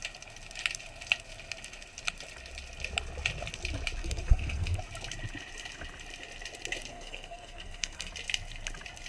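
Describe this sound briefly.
Underwater ambience picked up by a diver's camera below the surface: a steady watery hiss with scattered sharp clicks and crackles and a few low thumps.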